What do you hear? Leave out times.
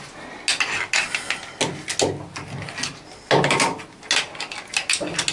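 Adjustable wrench working a threaded fitting on a chrome bathtub mixer tap: irregular metal clicks, clinks and scraping as the jaws grip and turn the nut.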